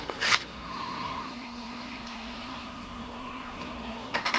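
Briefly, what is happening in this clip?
Electric O-gauge toy train running on tinplate track.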